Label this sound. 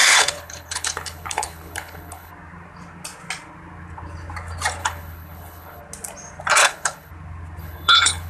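impact wrench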